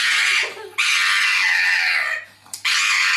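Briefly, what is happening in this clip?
Loud wailing: four long, drawn-out cries with short breaks between them.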